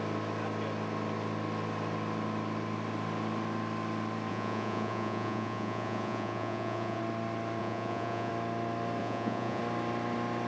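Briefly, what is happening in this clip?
Motorboat engine running steadily at towing speed, a constant hum of several tones whose pitch drifts slightly, over the rush of water from the wake.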